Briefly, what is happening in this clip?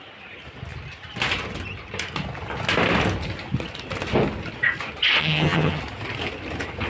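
A flock of quail crowded in a floor pen.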